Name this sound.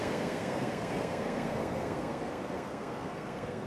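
wind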